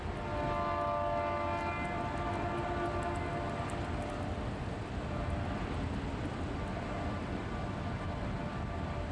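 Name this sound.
freight train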